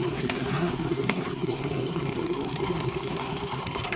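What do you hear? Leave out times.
A small engine running steadily.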